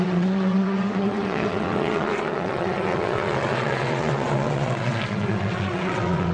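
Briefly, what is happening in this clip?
Sports-prototype and GT race cars running past one after another, their engines rising and falling in pitch as they brake and accelerate.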